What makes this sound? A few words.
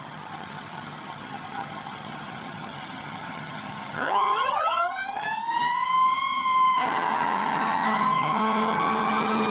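fire truck siren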